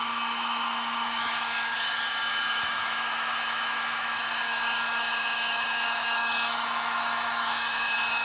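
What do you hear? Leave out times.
Hot-air heat gun running steadily, a motor hum over a blowing hiss, shrinking a ring cut from a plastic bottle onto a shock absorber's metal spring-cover tube.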